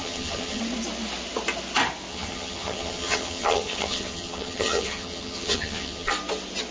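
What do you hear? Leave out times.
Lobster meat sizzling in butter in an enamelled cast-iron skillet, with scattered knocks and clinks of cookware and utensils.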